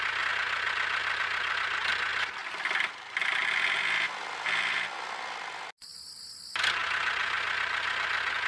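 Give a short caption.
Tractor engine running.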